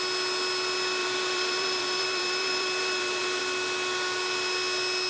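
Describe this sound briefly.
CNC flat coil winder running, its stepper motors giving a steady whine over a mechanical hiss while it winds a flat spiral coil of super fine enameled copper wire.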